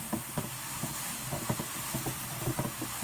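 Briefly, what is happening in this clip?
Brother Standard hand-cranked drum carder with fine carding cloth turning, with a fast, uneven ticking and rustle as the wire teeth take up Targhee wool.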